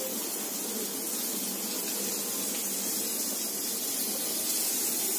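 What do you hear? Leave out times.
Paneer tikka skewers sizzling steadily on a hot griddle over a gas flame, with an occasional light knock as the skewers are turned.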